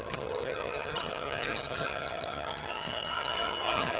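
A basketball being dribbled on a hardwood court, a few separate bounces over the steady murmur of an arena crowd.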